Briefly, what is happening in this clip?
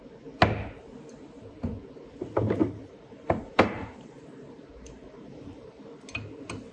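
Metal parts of an antique clothes iron clinking and knocking together as they are handled and fitted by hand: a string of sharp, separate metallic knocks, some with a brief ring.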